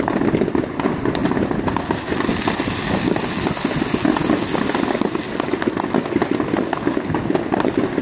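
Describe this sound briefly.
Many fireworks going off at once: a dense, unbroken barrage of bangs, firecracker strings and crackling shell bursts.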